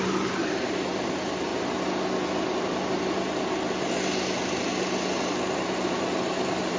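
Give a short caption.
Perodua Kelisa's engine idling with the air-conditioning compressor running.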